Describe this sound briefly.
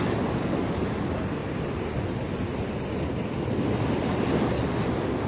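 Sea surf washing in and breaking over shoreline boulders.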